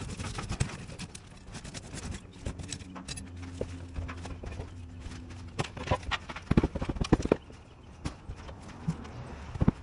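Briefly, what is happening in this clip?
Irregular knocks, taps and scrapes of roofing work on a low-slope roof deck: a roofer moving about on the deck and handling tools and SBS membrane.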